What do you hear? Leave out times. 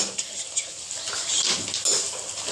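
A metal spatula scrapes and clinks against a steel kadhai as a malpua frying in oil is turned, over a steady sizzle.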